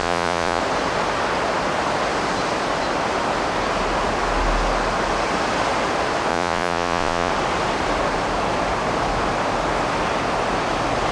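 Steady rush of river water pouring over a low weir, an even hiss-like roar with no distinct strokes.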